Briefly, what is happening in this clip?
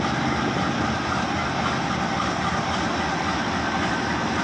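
Pakistan Railways AGE-30 diesel-electric locomotive No. 6021 running under power as it pulls slowly away and passes close by, a loud steady engine drone with a rapid low pulse.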